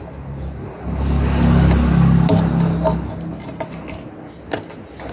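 Small sharp clicks of hard plastic parts of a mini nano mist sprayer being handled and pried apart by hand, the loudest about two and a half seconds in. A low rumble, like a vehicle passing, swells up and fades away in the middle.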